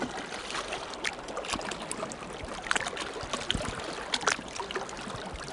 Soundscapes > Nature
Sea waves crashing against rocks. Recorded near water with a Zoom H1 essential.